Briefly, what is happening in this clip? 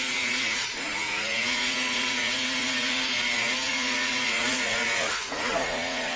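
Small off-road vehicle engine revving up and down repeatedly as it is ridden over rough sandy trail, with wind and rattle noise over the microphone.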